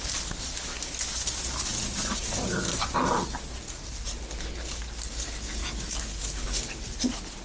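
German shorthaired pointer puppies at play: one puppy gives a short whining cry about two and a half seconds in and a brief squeak near the end, among faint small clicks and rustles of movement.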